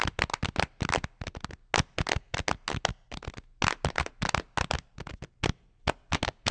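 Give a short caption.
Body percussion: hand claps and foot stomps in a rapid, dense rhythm.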